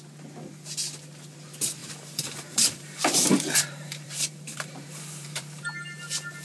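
Steady low hum of the boat's outboard motor running, with loud knocks and rubbing from the camera being bumped about two and a half to three and a half seconds in and a brief high rattle about five and a half seconds in.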